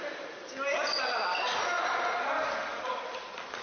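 Futsal players calling out to each other across an indoor court, echoing in a large sports hall. Loudest about a second in, with short knocks of the ball on the wooden floor.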